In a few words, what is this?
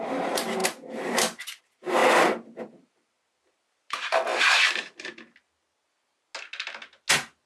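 magnetic balls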